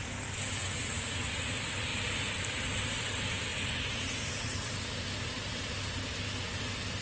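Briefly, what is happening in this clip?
Duck meat and celery sizzling in a hot wok.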